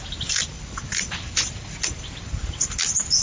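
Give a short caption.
Fresh leaves being plucked from leafy stems by hand: scattered, irregular sharp snaps and rustles.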